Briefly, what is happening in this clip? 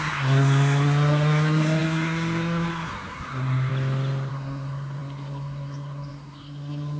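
Alfa Romeo 156 GTA's 3.2-litre V6 exhaust as the car accelerates hard away through the gears.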